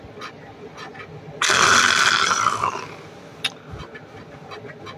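A loud, frustrated exhaled sigh lasting about a second, starting a little under one and a half seconds in, at a losing scratch-off lottery ticket. Short, light scratching strokes on the ticket come before and after it.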